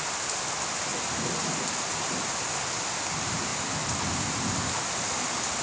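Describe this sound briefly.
Steady rain hissing.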